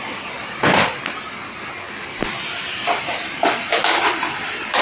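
Scattered light clicks, taps and rustles of small objects being handled on a workbench, with a sharp click near the middle and a quicker run of clicks near the end.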